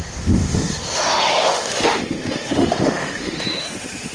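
Small radio-controlled cars driving on pavement. Their tyres and motors rise to a brief rush about a second in, among irregular low knocks.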